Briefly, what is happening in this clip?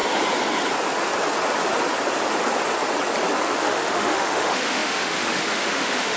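Swollen, muddy river rushing steadily over rocks.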